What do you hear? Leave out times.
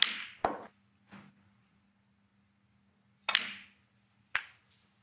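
Snooker cue and balls clicking as shots are played.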